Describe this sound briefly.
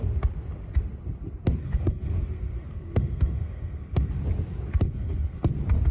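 Aerial fireworks display: shells bursting in a dense barrage.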